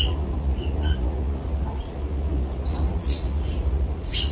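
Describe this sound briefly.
Small birds chirping in short, scattered calls.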